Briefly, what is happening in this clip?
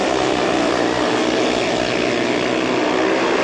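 Several 500 cc single-cylinder speedway motorcycles racing under power, their engines a loud, steady rasp with overlapping notes that rise and fall slightly.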